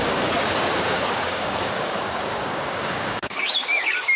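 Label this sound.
birds and stream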